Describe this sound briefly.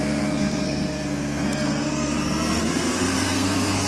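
AeroCruiser SA 1100 hovercraft's engine and fan running steadily.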